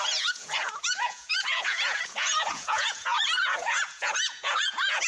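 Dogs barking and yelping during a fight, a dense run of short, high cries that rise and fall and overlap without a break. It cuts off suddenly at the end.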